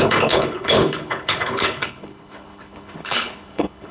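Metal clinks and knocks as a steel seal-trimming jig is lifted off a Holden V8 cast-iron engine block, a quick cluster of them over the first two seconds and one sharp knock a little past three seconds in.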